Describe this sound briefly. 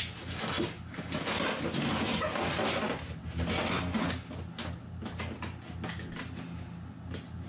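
A large cardboard shipping box being slit along its tape with a box cutter and its flaps pulled open: irregular scraping, rustling and sharp knocks of cardboard.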